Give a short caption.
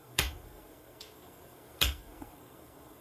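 Pressure flaking a thin dark stone blade with a pointed hand tool.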